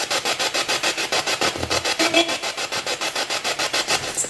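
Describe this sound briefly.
Spirit box (ghost box) sweeping through radio stations: a fast, even rasping pulse of chopped radio static.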